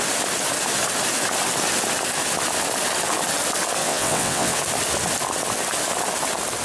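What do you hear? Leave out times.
Heavy rain falling steadily, a dense even hiss of hurricane rain.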